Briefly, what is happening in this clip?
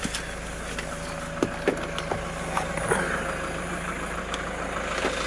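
Toyota Land Cruiser's 3.0-litre D-4D four-cylinder turbodiesel idling steadily.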